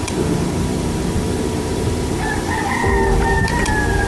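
Computer mouse clicks, twice just after the start and twice near the end. From about halfway through, a faint, drawn-out animal call holds one slightly falling pitch for about two seconds.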